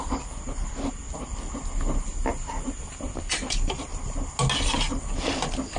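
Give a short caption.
A rottweiler panting in rhythmic breaths close to the microphone.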